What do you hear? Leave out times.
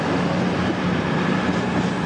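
Passenger train pulling out along the platform, a steady rumble of wheels and running gear.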